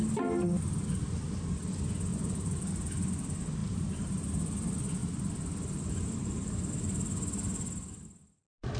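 Night insects chirring steadily, an even high-pitched hiss over a low background hum; it cuts off abruptly near the end.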